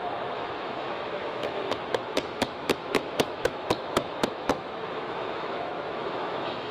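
Roller coaster ride mechanism clicking: about a dozen sharp, evenly spaced mechanical clicks, about four a second, over a steady background noise.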